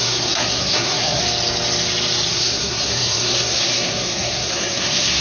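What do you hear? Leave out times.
Thick steak sizzling in hot butter in a cast-iron skillet as it is seared on its edge.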